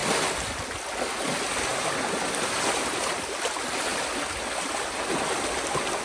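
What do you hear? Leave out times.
Water rushing through a breach in a beaver dam and down the draining channel, a steady stream of running water.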